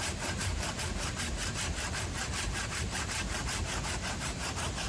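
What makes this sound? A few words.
hand saw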